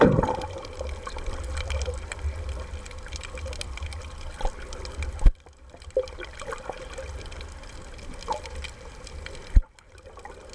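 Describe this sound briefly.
Water noise heard through an underwater camera on a freedive.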